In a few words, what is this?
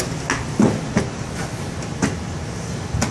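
glass door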